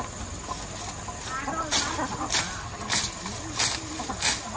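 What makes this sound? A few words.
knocking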